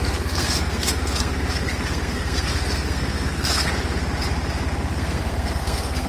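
Small engine of a motorized orchard sprayer running steadily as it blows a spray mist up into chestnut trees, with short bursts of high hiss on top, the strongest about three and a half seconds in.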